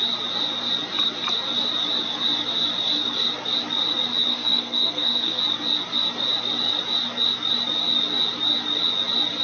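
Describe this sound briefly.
Crickets trilling steadily in a fast, even, high-pitched pulse that never lets up, over a faint low drone, with a few faint clicks.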